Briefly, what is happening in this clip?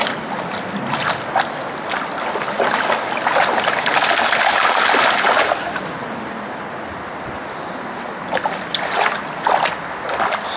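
A dog splashing as it wades and paddles in a stream, in irregular bursts of splashes with quieter gaps between.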